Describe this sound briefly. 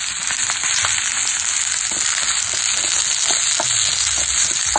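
Whole eels frying on a hot metal sheet over a wood fire.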